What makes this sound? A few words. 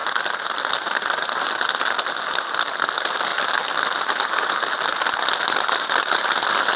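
rain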